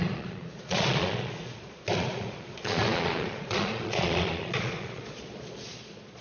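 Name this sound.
breakfall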